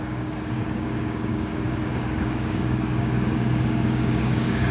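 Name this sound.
train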